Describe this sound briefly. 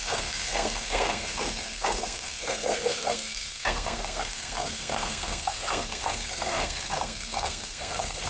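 Vegetables stir-frying in a hot pan: a continuous sizzle, with frequent irregular clicks and scrapes as the food is stirred and tossed in the pan.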